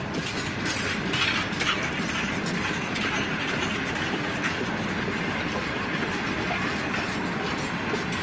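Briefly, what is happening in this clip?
Loaded-train rolling noise from NGPF and NGKF grain hopper wagons passing on steel rails: a steady rumble of wheels with repeated clickety-clack and short knocks as the bogies cross the rail joints.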